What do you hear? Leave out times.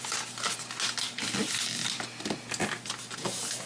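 A sheet of origami paper rustling and crinkling under the fingers as its side folds are pressed and creased, with scattered small clicks and taps at irregular intervals.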